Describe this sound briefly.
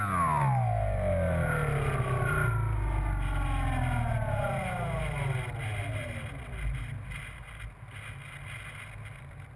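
Radio-controlled model plane's motor and propeller running with a steady whine.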